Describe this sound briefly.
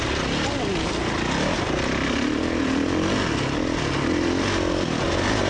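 Kawasaki KX450F dirt bike's single-cylinder four-stroke engine running at low, steady revs as the bike rolls down a steep dirt descent under hard front braking.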